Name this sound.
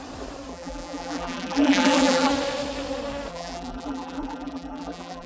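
drone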